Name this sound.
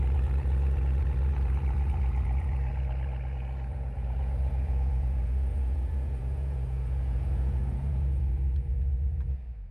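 car engine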